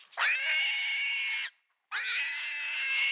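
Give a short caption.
Feral pig squealing loudly in distress as it is caught and held: a short squeal.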